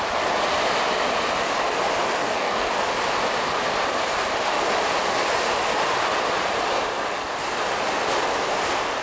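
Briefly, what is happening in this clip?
Steady hiss of sea surf washing onto a sandy beach, an even wash with no separate wave crashes, swelling and easing a little now and then.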